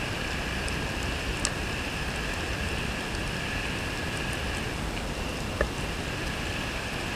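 Underwater reef ambience heard through a camera housing: a steady low hiss with a faint constant whine, broken by a few sharp clicks, the loudest near the middle and a little over a second later.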